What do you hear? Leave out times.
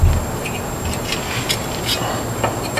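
Side cutters working a cotter pin out of the castle nut on an outer tie rod end: a scatter of light, irregular metallic clicks and ticks.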